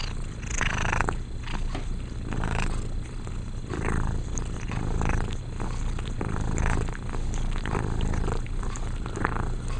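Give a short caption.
Calico cat purring steadily close to the microphone.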